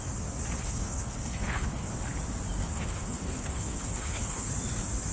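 Cicadas buzzing in a steady, high-pitched chorus, over a low steady rumble.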